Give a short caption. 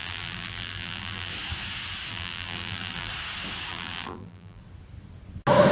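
Shyam pressure cooker's weight valve lifting and venting steam.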